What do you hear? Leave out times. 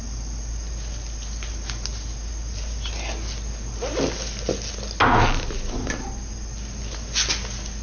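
Steady high chirring of night insects.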